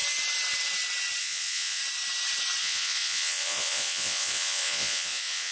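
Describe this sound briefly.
Angle grinder sanding the steel blade of a bill hook with an abrasive disc.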